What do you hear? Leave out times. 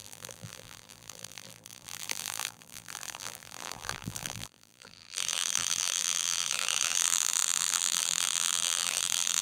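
A paper bag of dry parge mix crinkling and rustling as more mix is poured into a plastic bucket.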